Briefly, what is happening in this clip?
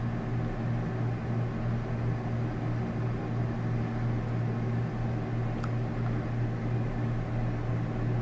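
Steady low background hum.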